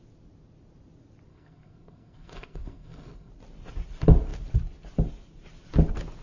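A cat squeezing through a round hole cut in a cardboard panel: scraping and rustling against the board from about two seconds in, then several dull knocks as its body bumps the panel.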